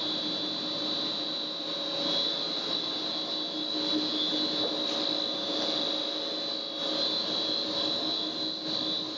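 Steady machinery hum with a constant high whine, as from an electric blower motor and fan running. A short click sounds just after the start as a door latch is worked.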